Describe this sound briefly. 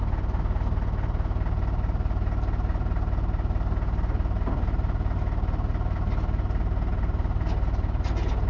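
Tractor engine idling steadily.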